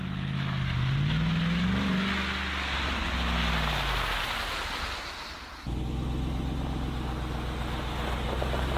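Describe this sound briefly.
Jeep Wrangler 392's 6.4-litre V8 engine running and revving.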